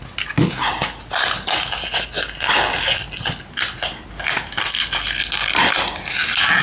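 Aluminium foil being crumpled and pressed into shape by hand: irregular crinkling and crackling.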